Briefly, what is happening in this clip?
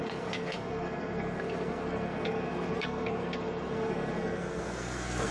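Kubota L3901 tractor's diesel engine running steadily while a few sharp metal clinks sound as the trencher bucket is pinned onto the backhoe's quick-attach coupler.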